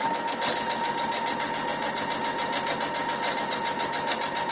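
Domestic electric sewing machine sewing a straight seam at steady speed: a constant motor whine with a fast, even needle clatter. It starts just after the beginning and stops near the end.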